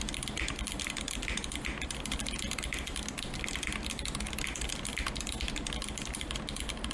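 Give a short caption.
Steady fast typing on a freshly built Klippe T 60% custom mechanical keyboard with factory-lubed JWK switches: an unbroken stream of keystroke clacks, a typing test of the new build.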